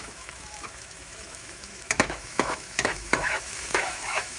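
Chopped onions, green peppers and tomatoes sizzling in oil in a nonstick frying pan. From about two seconds in, a spatula stirs them, scraping and clicking against the pan a few times a second.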